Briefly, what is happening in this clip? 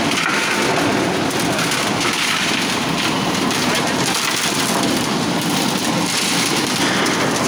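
Reversible concrete drum mixer running, with aggregate and concrete churning and rattling inside the rotating drum as a steady, dense noise.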